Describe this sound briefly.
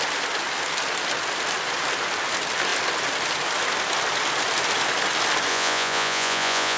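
Rain falling steadily: a dense, even hiss with no let-up and no separate drops or knocks standing out.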